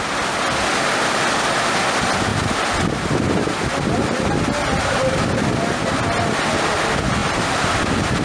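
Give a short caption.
Heavy rain pouring down in a steady hiss, with wind buffeting the microphone in gusts. The running noise of a passenger train receding through the downpour is blended into it.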